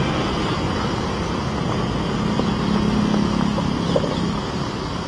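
Traffic on a rain-soaked road: a steady hiss of rain and tyres on wet asphalt as a car passes. A motorcycle engine hums past, loudest about three seconds in.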